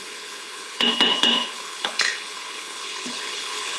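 Chopped onion, green bell pepper and celery sizzling on sauté in a stainless steel Instant Pot inner pot, sweating until soft, while a wooden spoon stirs them. About a second in comes a quick run of ringing knocks from the spoon striking the steel pot, with a couple more just after.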